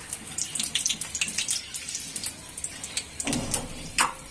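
Whole spices (cardamom, cinnamon and bay leaves) sizzling and crackling in hot oil in a karahi, with many quick sharp pops. There is a dull bump about three and a half seconds in.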